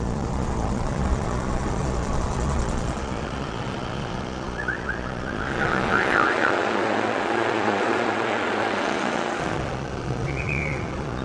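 Street traffic noise from congested roads: a steady rumble of engines and tyres, with a cluster of short high chirps about halfway through and a brief high beep near the end.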